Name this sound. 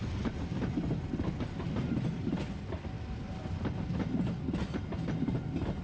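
passenger train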